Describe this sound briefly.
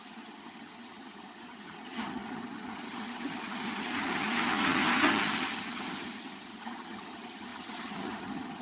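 Small ocean waves breaking and washing up a sandy beach.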